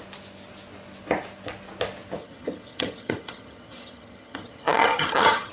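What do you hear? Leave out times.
Small kitchen knife cutting through layered phyllo pastry in a metal baking pan.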